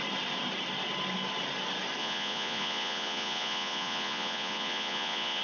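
Model HST train running on a model railway layout: a steady whir with faint high whine.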